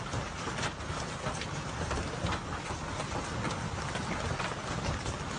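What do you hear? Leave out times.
Hailstorm: hailstones pelting down in a dense, rapid clatter of small impacts over a constant heavy low rumble.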